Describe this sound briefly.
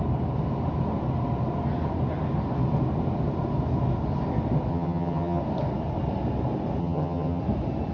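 Siemens C651 metro train running between stations, heard from inside the carriage by the doors.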